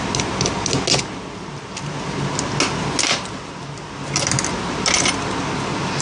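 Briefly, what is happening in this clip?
Scattered small metallic clicks and taps of tweezers and phone parts while an opened iPhone 5 is worked on: its metal shield and display assembly are being lifted off and set down.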